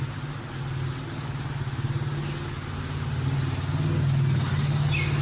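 Kitten purring steadily while its head is scratched, a low rapid rumble that swells louder a little after the middle and cuts off abruptly near the end.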